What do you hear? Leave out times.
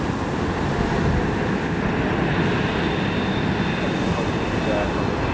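Boeing 777 airliner's twin jet engines running steadily as it flies low on final approach and lands.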